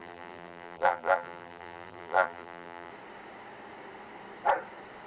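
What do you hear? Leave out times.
A dog barking.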